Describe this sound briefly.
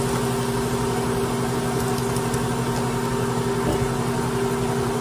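A steady machine hum with a low drone, under a soft frying sizzle as blended tomato is strained into a hot pan of toasted fideo noodles.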